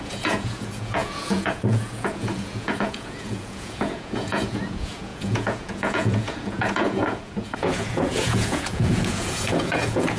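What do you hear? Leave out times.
Long thin wooden rolling pin rolling dough out into a thin sheet on a wooden tabletop, with irregular knocks and clatters of the pin on the table and the rub of the dough against the wood.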